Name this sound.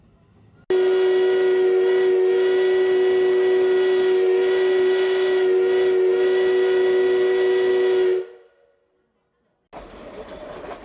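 steam whistle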